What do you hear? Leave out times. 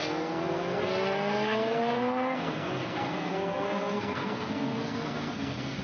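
Two drag-racing cars, one a Honda Civic hatchback, launching off the starting line and accelerating hard down the strip, engines revving up in rising sweeps through the gears.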